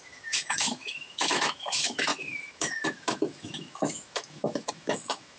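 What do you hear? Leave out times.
Hands kneading bread dough on a countertop: irregular soft slaps, taps and clicks as the dough is pushed and turned.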